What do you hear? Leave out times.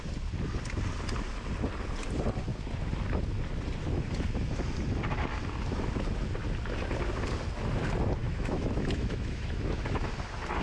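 Mountain bike descending a dirt trail at speed: knobby tyres rumbling over the ground and the bike rattling and knocking over bumps, under steady wind buffeting on the microphone.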